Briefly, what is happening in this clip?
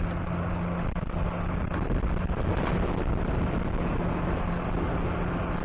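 John Deere 7710's 8.1-litre six-cylinder diesel engine running steadily under load as the tractor draws a reversible deep plough through the soil.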